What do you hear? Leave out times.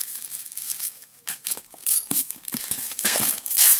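Plastic packing tape pulled off the roll in repeated loud rips and pressed onto a cardboard box, sealing the package.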